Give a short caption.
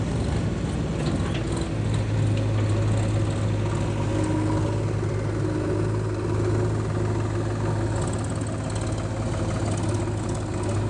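Diesel tractor engines running at a steady idle, with a low, even hum.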